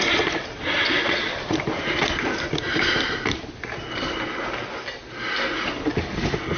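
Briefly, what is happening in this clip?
Handling noise: rustling.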